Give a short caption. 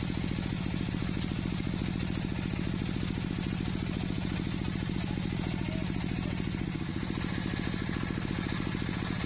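Homemade circular sawbench running and ripping a log lengthwise: a steady mechanical drone with the noise of the blade cutting through the wood.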